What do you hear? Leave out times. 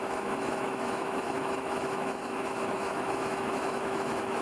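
Horizontal boring mill running as a lathe, turning a shaft under a cut: a steady mechanical drone with one steady tone through it.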